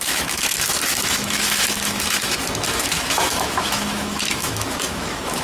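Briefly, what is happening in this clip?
Small plastic bag of computer case screws crinkling and rustling as fingers work it open, with a few light clicks.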